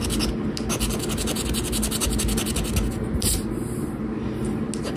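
Scratch-off lottery ticket being scratched in quick, even strokes, about ten a second, with two short pauses. A single sharp tap a little past halfway is the loudest sound.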